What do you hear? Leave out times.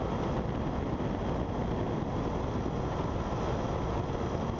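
Motorcycle engine running hard at track speed under heavy wind rush.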